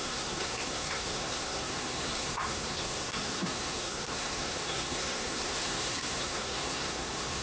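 Hot oil sizzling with a steady hiss and scattered crackles as batter-coated cauliflower florets deep-fry, at the end of their first fry. A few sharper clicks stand out near the middle.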